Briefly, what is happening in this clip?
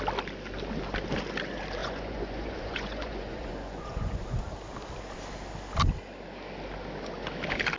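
Shallow mountain stream rushing steadily over rocks.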